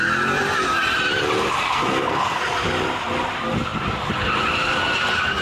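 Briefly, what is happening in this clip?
Chevrolet Camaro doing donuts: its tyres squeal in a long wavering screech while the engine revs rise and fall again and again under wheelspin.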